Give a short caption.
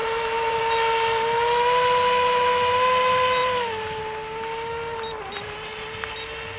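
Twin brushless electric motors with 7x4.5 propellers on an RC flying boat model, whining as it runs across the water.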